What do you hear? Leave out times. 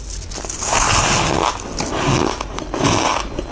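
Close-miked crunching of frost-covered ice being bitten and chewed, many sharp cracks in quick succession.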